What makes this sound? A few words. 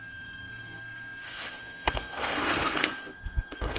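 handling noise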